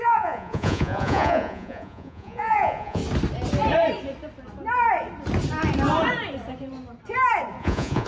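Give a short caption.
Boxing gloves smacking into focus mitts in a set of double jabs, with short sharp impacts between loud shouted counts.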